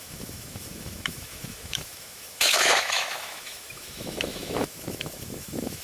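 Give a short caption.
Four shotgun shots, each a sharp blast with a short ringing tail.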